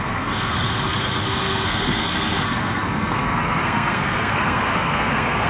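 Steady road and engine noise inside the cabin of a moving car, with a thin high steady whine for about two seconds near the start.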